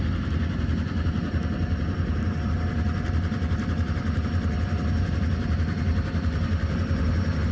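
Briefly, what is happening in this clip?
Two EMD SD38-2 diesel locomotives with 16-cylinder two-stroke engines, notched up and working hard to pull a train up a grade: a loud, steady low throb.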